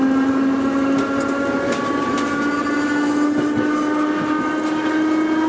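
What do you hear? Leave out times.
Kotoden 5000-class car 500, a vintage electric railcar, running on the rails with rumble and scattered rail clicks.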